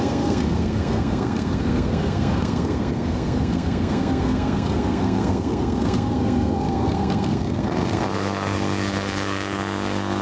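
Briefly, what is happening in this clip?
Motorcycle engines running.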